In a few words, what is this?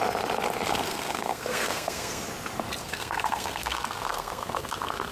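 water pouring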